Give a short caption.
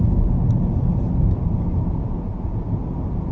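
Inside the cabin of a 2020 Fiat Toro Volcano, its 2.0 four-cylinder turbodiesel and tyres make a steady low rumble while the pickup gathers speed.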